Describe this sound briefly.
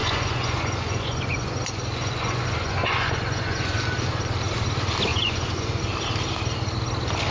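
Chili pepper plants rustling as peppers are picked by hand.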